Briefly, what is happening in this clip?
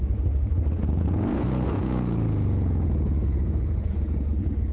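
Motorcycle riding at speed, heavy wind rumble on the rider's microphone over the engine.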